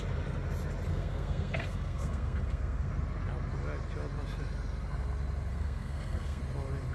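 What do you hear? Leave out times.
Engines of heavy road-construction machinery running steadily.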